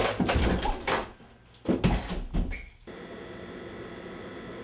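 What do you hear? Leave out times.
Hurried thuds, knocks and scuffs of a chair being shoved aside and a door being banged, in two bursts.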